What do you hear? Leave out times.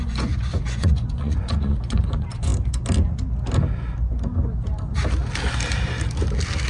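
Scattered small clicks, rustles and scrapes of hands working a cable and its rubber grommet through a hole in a plywood panel, over a steady low hum.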